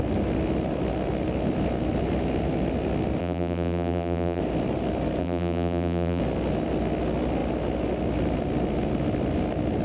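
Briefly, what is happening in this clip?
Paramotor engine and propeller running at a steady cruising throttle, heard up close from the flying craft, with a constant drone and no change in pitch.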